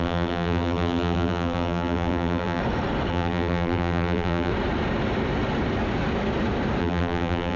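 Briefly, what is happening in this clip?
Massey Ferguson 86 combine harvester running steadily while harvesting triticale: a constant, loud engine and machinery drone.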